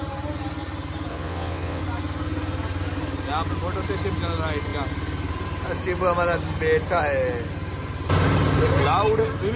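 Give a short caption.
Boat engine running steadily with a low hum, with people talking over it at times.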